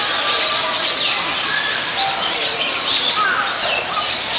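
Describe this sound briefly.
A chorus of small birds chirping, with many short high notes overlapping throughout over a steady background hiss.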